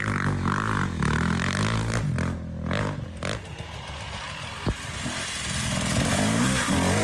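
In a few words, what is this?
dirt bike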